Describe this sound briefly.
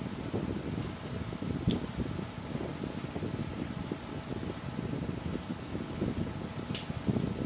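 Hands working small metal hardware on an aluminium extrusion: rubbing and shuffling with a few light metallic clicks and taps, over a steady faint hum.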